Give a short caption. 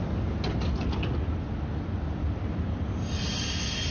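V set double-deck electric train running past the platform: a steady rumble of wheels on rail.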